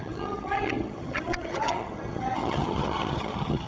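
Bicycle being handled and set rolling: a few sharp clicks and knocks from the bike about one and a half seconds in, then an even rushing noise as it gets moving, under faint voices.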